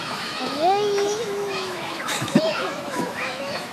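A toddler singing on a swing: one long held note that lifts in pitch about a second in, followed by shorter rising and falling sung sounds. A sharp click comes about halfway through.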